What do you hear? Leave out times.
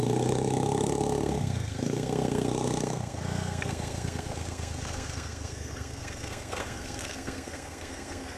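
A motor vehicle's engine running steadily.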